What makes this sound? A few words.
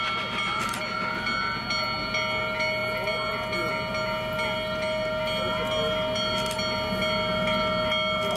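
steam whistle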